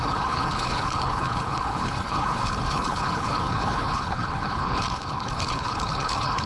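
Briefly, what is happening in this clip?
Continuous wind and road noise from a camera on a bicycle riding fast along a city street.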